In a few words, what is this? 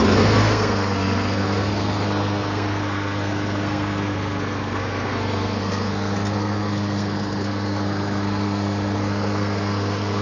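lawnmower engine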